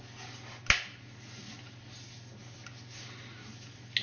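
A single sharp click about a second in, as the tablet's rubber port cover snaps back into place, followed by faint handling rustle.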